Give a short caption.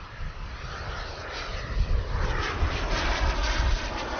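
Twin model jet turbines of a radio-controlled Skymaster A-10 Warthog in flight, a steady rushing whine with a thin high whistle.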